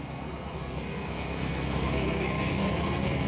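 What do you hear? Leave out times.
A motor vehicle passing by.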